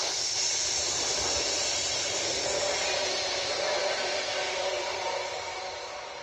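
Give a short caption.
An ÖBB Nightjet sleeper train's coaches passing through the station without stopping: a loud, steady rush of wheels on the rails and air.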